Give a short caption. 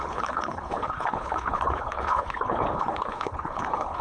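Underwater ambience over a coral reef, heard through the camera underwater.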